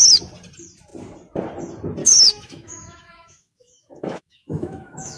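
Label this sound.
white-eye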